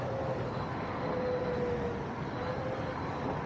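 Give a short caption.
Wind rushing over the microphone and road noise from a Veteran Patton electric unicycle cruising along a street. A thin whine, most likely from the wheel's hub motor, holds near one pitch and wavers slightly with speed.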